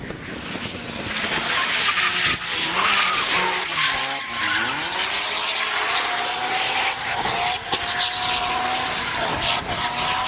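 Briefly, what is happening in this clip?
Drift car sliding through a lot with its tyres squealing and its engine revving.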